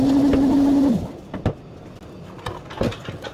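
Blender motor running at full speed, churning milk, Oreo cookies and ice, and cutting off about half a second in; a few knocks and clicks follow as the jar is handled.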